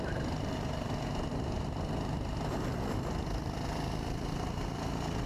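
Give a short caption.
Go-kart engine running hard under racing, heard from on board the kart, its pitch rising and falling as the driver accelerates and lifts through the corners.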